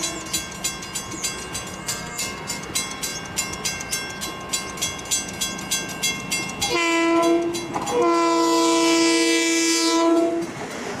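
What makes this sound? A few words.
train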